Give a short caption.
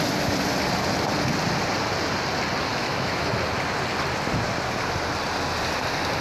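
Steady rushing noise of mountain water and wind.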